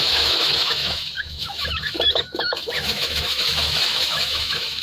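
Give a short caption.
A group of grey francolins dust-bathing in dry soil: repeated spells of scuffling, wing-shuffling and scratching in the dust, with scattered small clicks and scrapes.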